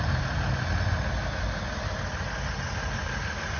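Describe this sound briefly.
A 3.0-litre V6 EcoDiesel engine in a Ram 1500 pickup idling steadily, a constant low rumble with no revving.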